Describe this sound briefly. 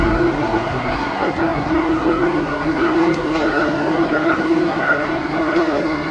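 Boeing 777-200ER's jet engines running at taxi power: a steady drone with a held hum.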